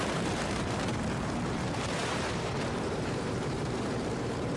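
Cockpit noise of a Hawker Hurricane Mk XII in flight: its Rolls-Royce Merlin 29 V-12 running steadily at cruise power, mixed with airflow rushing past the cockpit.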